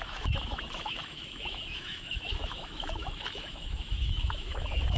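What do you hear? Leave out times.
Waterside wildlife ambience: a steady high insect chirring, with croaking calls now and then.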